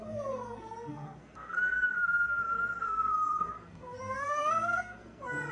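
African grey parrot whistling a string of calls: a falling call, then a long whistle held about two seconds that slowly drops in pitch, then a rising call and a short falling one near the end.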